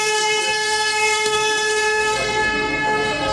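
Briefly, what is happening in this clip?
Cruise ship's typhoon horn sounding long, steady blasts as the ship leaves port, several tones overlapping into a chord.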